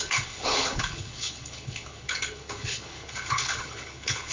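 Light rustling and scattered clinks as a narrow sanding belt is handled and fed around the rollers and metal frame of a small belt grinder.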